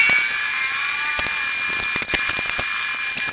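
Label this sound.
cry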